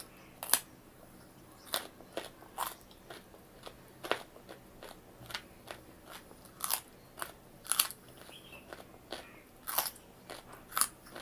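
Raw carrot being bitten and chewed: crisp, irregular crunches about once a second.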